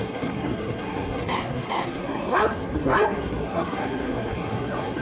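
A baby whimpering, with two rising cries a little past halfway, the loudest sounds here, and fainter fussing after. About one and a half seconds in come two short high squeaks just before.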